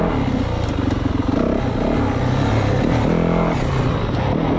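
2024 Yamaha WR450F enduro bike's single-cylinder four-stroke engine being ridden, its revs rising and falling with the throttle, climbing twice.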